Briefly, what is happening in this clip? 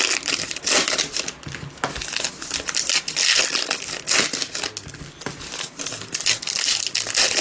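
Foil trading-card pack wrappers crinkling and tearing open in the hands, in irregular bursts over and over.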